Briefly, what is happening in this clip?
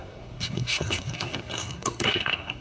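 Kitchen handling noises.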